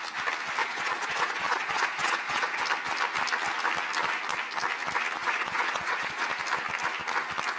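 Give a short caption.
Applause from many people clapping.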